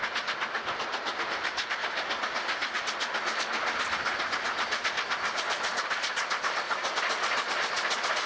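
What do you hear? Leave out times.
Steam locomotive running at speed, its exhaust beats coming fast and even over a steady rushing noise.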